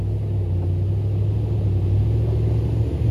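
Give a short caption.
Ram Power Wagon's 6.4-litre HEMI V8 running at low revs as the truck crawls over rocks.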